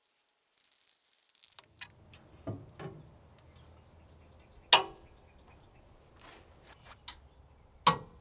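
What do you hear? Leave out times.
Aerosol spray-paint can hissing and clicking as steel angle brackets are coated.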